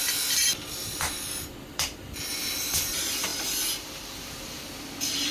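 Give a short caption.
Hammer blows on red-hot steel on an anvil as a bolo blade is forged.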